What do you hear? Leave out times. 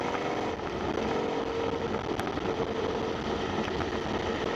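Onboard sound of a Formula Vee race car's air-cooled Volkswagen flat-four engine at racing speed, its revs repeatedly climbing and dropping as the driver works through the gears, over a steady rush of noise.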